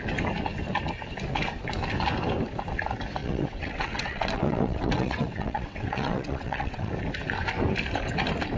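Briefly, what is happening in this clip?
Mountain bike clattering over rough rock and dirt on a descent: tyres crunching and the frame, bars and drivetrain rattling in quick irregular knocks.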